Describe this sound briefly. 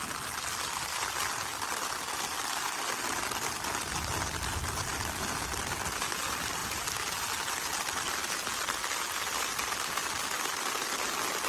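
Heavy rain falling steadily onto wet ground and flooded road, a continuous hiss of rain.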